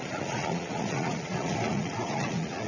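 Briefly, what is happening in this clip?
Kraft-paper bubble mailer envelope making machine running, a steady mechanical clatter.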